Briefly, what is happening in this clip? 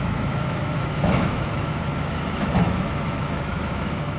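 Fendt tractor's diesel engine running steadily at low revs while the tractor backs up to the tanker's drawbar.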